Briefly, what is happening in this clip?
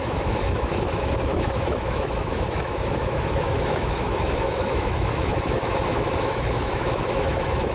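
Freight train of tank cars and autorack cars rolling past: a steady, loud rumble with wheel and rail noise.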